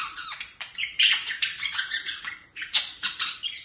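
Budgerigar chattering and warbling: a fast, unbroken run of clicks and squeaky chirps, with a few sharper clicks mixed in.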